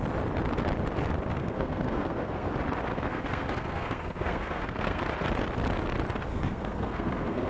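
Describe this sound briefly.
Loud, steady wind buffeting the microphone of a phone carried on a moving motorcycle, blended with the motorcycle's engine and road noise.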